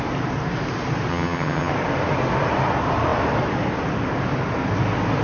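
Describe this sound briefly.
Steady low rumble of vehicle traffic.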